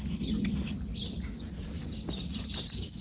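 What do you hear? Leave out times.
Small birds chirping and twittering in a busy, continuous chorus of short high calls, over a steady low background rumble.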